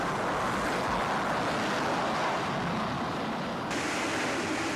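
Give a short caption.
F/A-18E/F Super Hornet twin turbofan engines at full power with afterburner during carrier catapult launches: steady, loud jet noise.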